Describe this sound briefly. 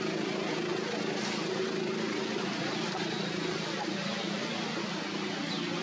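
Steady outdoor background noise: a low, even hum under a hiss, with a few faint clicks and faint high chirps scattered through.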